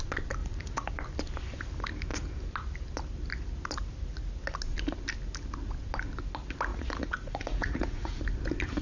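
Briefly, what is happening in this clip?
Close-miked ASMR mouth sounds: wet lip and tongue clicks and smacks from words mouthed without voice (the 'fishbowl effect'), an irregular patter of many small clicks.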